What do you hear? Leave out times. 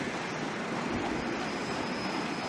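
InterCity 125 high-speed train with its Class 43 power car and Mk3 coaches moving through the station.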